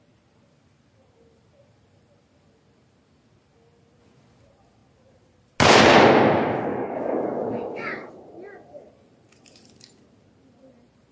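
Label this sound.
rifle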